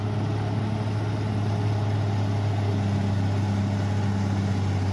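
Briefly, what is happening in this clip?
Caterpillar D6R XL bulldozer's diesel engine running steadily.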